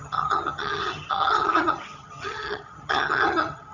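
A woman's short, repeated non-speech vocal sounds, laughter-like cries, each arching up and down in pitch, about one a second.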